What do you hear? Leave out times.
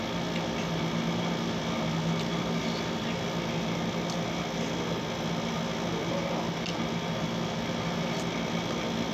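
Window air conditioner running with a steady mechanical hum.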